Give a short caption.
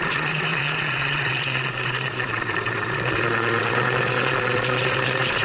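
Motorcycle engine running steadily under way.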